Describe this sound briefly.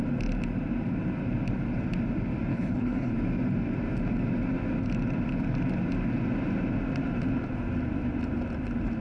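Vauxhall Astra VXR's turbocharged 2.0-litre four-cylinder engine running at speed, heard from inside the cabin along with tyre and road noise, its note drifting slightly up and down.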